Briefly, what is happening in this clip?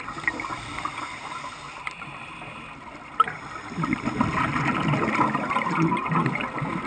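Underwater, muffled through a camera housing.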